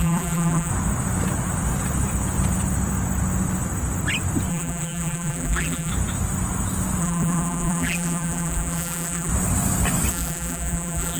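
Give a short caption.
Insects droning steadily at a high pitch.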